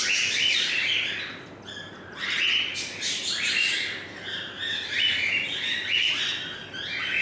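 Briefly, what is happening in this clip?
A flock of caged cockatiels chirping and calling over one another without a break.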